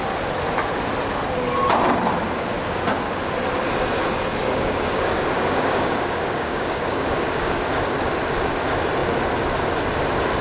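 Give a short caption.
Volvo excavator's diesel engine running steadily under load.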